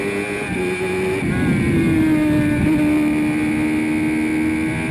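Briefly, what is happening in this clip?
Spire GT3 sports racer's engine at high revs, heard from the open cockpit.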